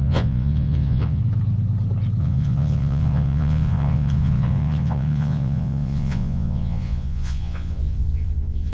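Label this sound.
door latch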